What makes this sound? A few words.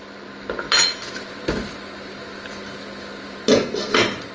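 saucepan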